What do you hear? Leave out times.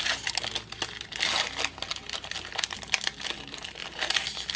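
Foil wrapper of a Magic: The Gathering Mystery Booster pack crinkling and tearing as it is pulled open by hand.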